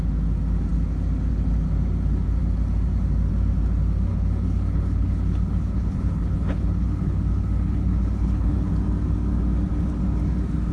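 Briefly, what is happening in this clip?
Car driving, heard from inside the cabin: a steady low rumble of engine and road noise.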